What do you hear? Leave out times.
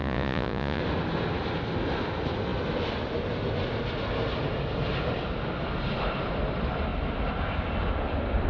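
Boeing 747 jet airliner flying low on landing approach, its four turbofan engines giving a steady rumbling noise.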